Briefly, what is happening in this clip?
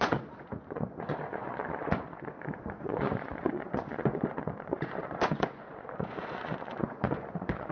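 New Year's fireworks and firecrackers going off across a town.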